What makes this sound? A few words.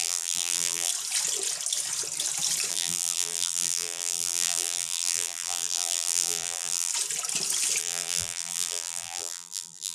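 simmering pot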